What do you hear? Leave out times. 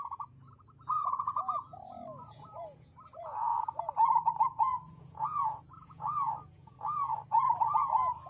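Crossbred zebra dove (perkutut krosing) cooing: phrase after phrase of quick, rolling coo notes.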